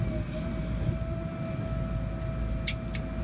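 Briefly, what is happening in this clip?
Cabin noise in a Boeing 777-300 slowing on the runway after touchdown and turning off toward the taxiway: a steady rumble from the wheels and airflow.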